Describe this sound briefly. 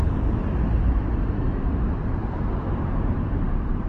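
City street ambience: a steady rumble of road traffic with no single event standing out.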